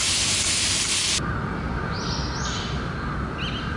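Spray bottle misting plant leaves: a steady fine hiss that stops abruptly after about a second and a half. After that come a few faint, short bird chirps.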